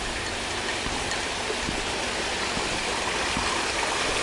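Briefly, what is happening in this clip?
Running water from a garden water feature.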